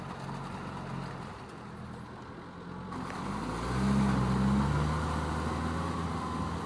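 Kubota tractor's diesel engine running steadily under load as it drives a rotary tiller through wet paddy mud. It grows louder about three and a half seconds in.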